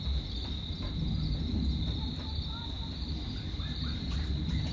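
Crickets trilling in a steady, unbroken high chorus over a low background rumble, with a few faint short chirps in between; the trill cuts off abruptly just before the end.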